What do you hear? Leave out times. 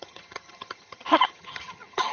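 Footsteps on bare rock and scrub: a quick, irregular run of small scuffs and crunches as people walk.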